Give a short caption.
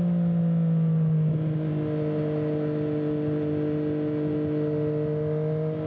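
Triumph Street Triple 765 RS's inline three-cylinder engine through a Scorpion Serket aftermarket exhaust, riding under load.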